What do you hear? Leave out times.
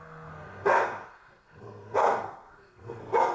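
Catahoula Leopard Dog alarm-barking at a strange object.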